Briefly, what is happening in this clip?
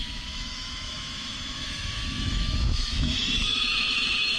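Zipline trolley pulleys running along the steel cable with a continuous whirring hiss that swells and fades, and a faint whine rising slowly in pitch. Heavy wind buffets the microphone in gusts.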